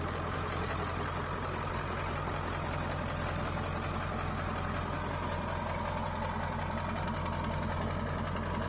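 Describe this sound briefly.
1996 Ford F-250's 7.3 L Powerstroke turbo-diesel V8 idling steadily.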